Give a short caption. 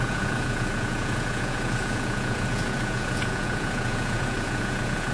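Toyota Innova engine idling steadily.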